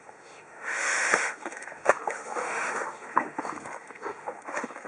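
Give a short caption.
Water splashing and sloshing as a hippopotamus moves in its pool, in irregular bursts.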